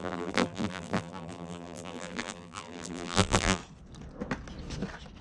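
Skateboard rolling on a concrete driveway: a steady wheel rumble broken by sharp clacks of the board, the loudest a heavy clatter a little past the middle.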